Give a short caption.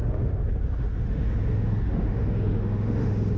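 Honda Africa Twin's parallel-twin engine running while riding on gravel, its note rising and falling several times with the throttle. Mixed with wind noise and scattered knocks from the gravel road surface.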